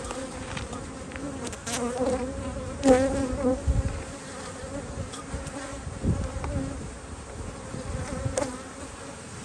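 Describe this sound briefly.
Honeybees buzzing at a hive entrance: a steady hum of many wings, with louder buzzes now and then as single bees fly close past the microphone. A few low rumbles come in between.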